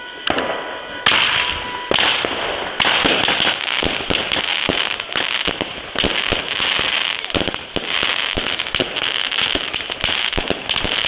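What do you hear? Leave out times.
New Year's fireworks: aerial shells and firecrackers going off in a dense, continuous run of bangs and crackles.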